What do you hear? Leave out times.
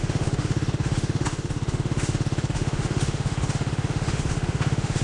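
Antique farm engines running steadily in a continuous low mechanical din.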